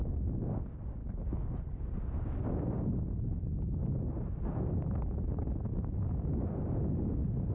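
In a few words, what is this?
wind noise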